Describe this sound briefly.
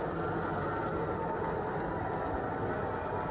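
Diesel engine of a 2009 Bandit 150XP wood chipper running steadily at an even speed.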